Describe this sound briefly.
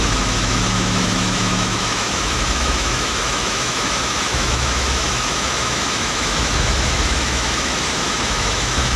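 Muddy floodwater from a flash flood rushing through a village: a loud, steady rush with an uneven low rumble underneath.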